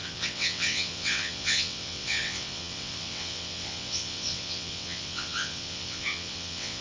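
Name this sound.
parrotlet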